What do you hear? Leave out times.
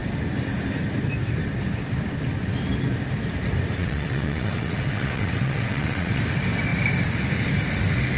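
Freight train's covered wagons rolling past at close range: a steady, loud rumble and rattle of steel wheels on the rails, with a thin high wheel squeal coming and going.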